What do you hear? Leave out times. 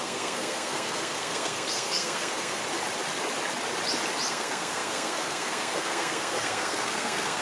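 Mountain stream flowing and splashing over rocks in small rapids, a steady rushing sound.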